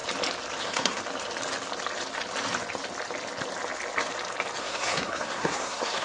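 Pork hocks braising in a thick soy-vinegar humba sauce in a nonstick pan, simmering and bubbling with many small pops while a wooden spatula stirs them. The sound is steady and cuts off suddenly just before the end.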